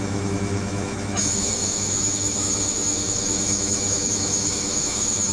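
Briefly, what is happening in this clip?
Ultrasonic cleaning tank running.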